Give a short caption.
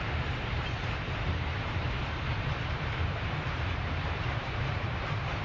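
Two DR class 120 (Soviet M62) diesel locomotives with 14D40 two-stroke V12 engines working under load on an uphill grade.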